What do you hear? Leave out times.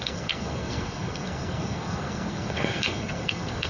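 Screwdriver clicking against the metal screws and body of a chainsaw carburettor while its fuel pump cover is screwed down after a new pump diaphragm is fitted.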